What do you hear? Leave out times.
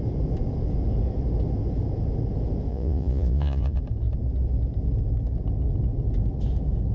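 Cabin noise inside a McDonnell Douglas MD-88 airliner rolling along the runway after landing: a loud, steady low rumble of the engines and wheels.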